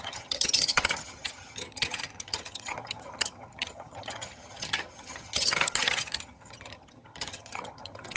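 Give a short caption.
17 mm glass marbles running through a wooden marble machine: constant clicking and clattering as they roll and drop along wood and bent-wire tracks.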